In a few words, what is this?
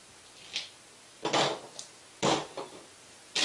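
tape handling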